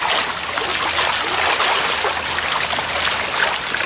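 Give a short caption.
Shallow river water running over stones and splashing as a brown bear wades through it.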